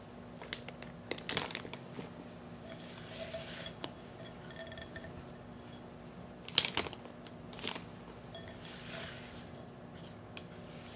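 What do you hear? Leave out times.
A spatula scraping and tapping thick matcha sponge batter in a glass bowl, with scattered light clicks.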